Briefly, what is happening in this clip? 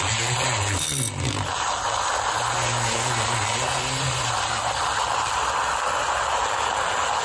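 Battery-powered IKEA handheld milk frother running steadily as its whisk whips a small amount of milk in a glass, a whirring motor with frothy splashing.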